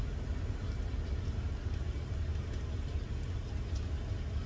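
Steady low rumble of a semi-truck's diesel engine running, heard from inside the cab, with a few faint clicks.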